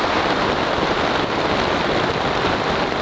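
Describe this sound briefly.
Heavy rain pouring down in a steady, loud hiss.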